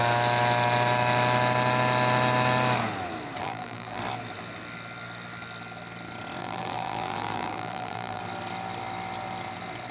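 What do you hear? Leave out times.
Engine of a large-scale radio-controlled WW1 biplane model running on the ground.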